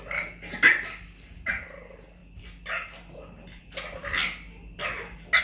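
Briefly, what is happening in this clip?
Boston Terrier puppies play-fighting, giving a string of about ten short barks and yips.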